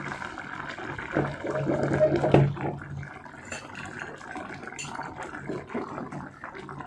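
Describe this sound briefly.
Fish curry boiling in a pan, a steady bubbling hiss.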